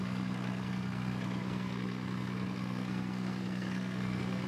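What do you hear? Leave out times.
Diesel generator engine running steadily at constant speed: an even, unchanging drone.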